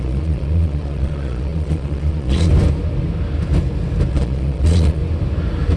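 Green masking tape being peeled slowly off a painted guitar headstock, with two short peeling rips about two and a half and four and a half seconds in. A steady low rumble runs underneath.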